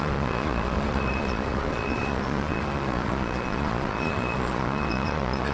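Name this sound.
background rumble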